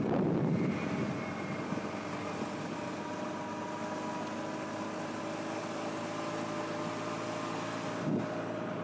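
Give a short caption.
Golf cart driving uphill on a paved road: a steady running noise with a faint steady whine and wind on the microphone.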